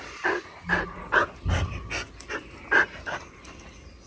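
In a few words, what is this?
dog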